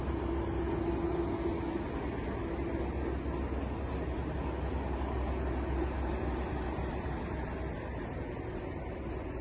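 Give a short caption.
Diesel locomotive engines running as a locomotive draws slowly past, a steady drone with deep rumble from a Class 37's English Electric engine.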